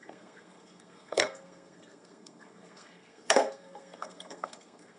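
Two sharp metallic clinks about two seconds apart, each with a brief ring, as steel clutch parts of a Suzuki FZ50 moped engine are handled and fitted onto their shaft; a few lighter ticks follow the second clink.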